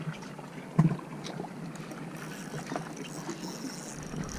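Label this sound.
boat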